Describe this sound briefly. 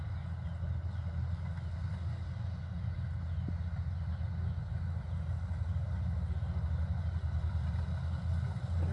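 Kubota DC-105X combine harvester's diesel engine running steadily at a distance, slowly getting louder as the machine comes nearer.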